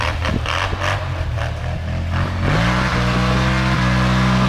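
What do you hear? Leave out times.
Polaris Scrambler 1000 XP ATV's twin-cylinder engine and exhaust revving up and down repeatedly as it accelerates hard, riding away and back.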